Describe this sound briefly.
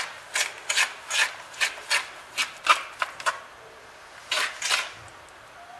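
A fork beating eggs and sugar in a well of flour on a wooden pastry board.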